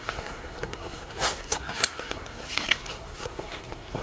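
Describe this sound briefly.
Close-miked eating sounds: biting into and chewing boiled chicken, with irregular wet clicks and smacks in bursts, and plastic-gloved hands pulling the meat apart.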